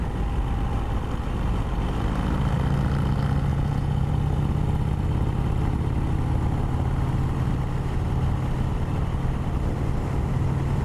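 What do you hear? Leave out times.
1951 Vincent Rapide's 998 cc V-twin engine running steadily at cruising speed, with wind rushing over the microphone. The engine note shifts slightly a few times as the throttle changes.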